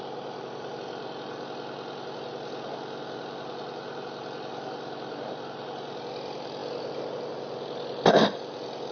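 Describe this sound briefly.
Steady background hum made of many even tones.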